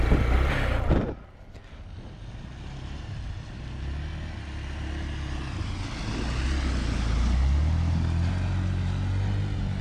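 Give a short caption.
Hero XPulse 200's single-cylinder engine heard close up from the bike as it rides over a rocky, wet riverbed, the revs rising and falling with the throttle.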